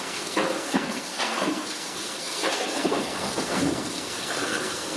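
Water running steadily, with a gushing noise like liquid pouring into a large metal pot.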